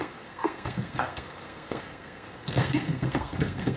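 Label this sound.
puppy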